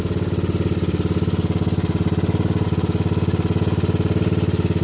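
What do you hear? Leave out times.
1983 Honda XR350R's air-cooled single-cylinder four-stroke RFVC engine idling steadily.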